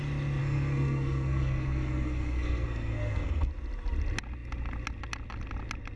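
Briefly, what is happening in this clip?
Motorcycle engine running under way with wind noise.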